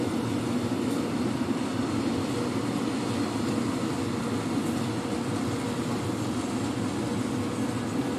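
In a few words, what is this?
freight train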